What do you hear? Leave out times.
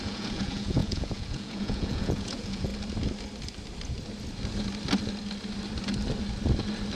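Dog sled moving along a snowy trail: a continuous rumbling scrape of the runners over snow, with scattered knocks and rattles from the sled and gusts of wind on the microphone, over a steady low hum.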